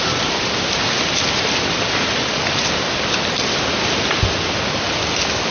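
Steady outdoor background hiss with a few faint scattered ticks.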